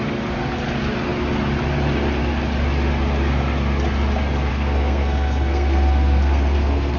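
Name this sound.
electric fan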